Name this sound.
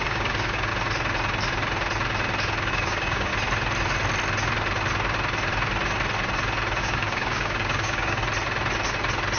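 tractor engine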